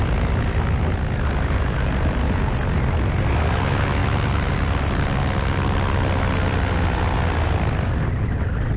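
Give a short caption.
Paramotor's Vittorazi Moster 185 single-cylinder two-stroke engine and propeller running in flight, with a broad rush of air. The engine pitch wavers a few times with throttle changes.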